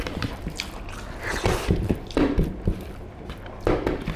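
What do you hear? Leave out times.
Two men eating rice and pork leg curry with their hands and chewing through a clip-on microphone, giving irregular mouth clicks and chewing noises.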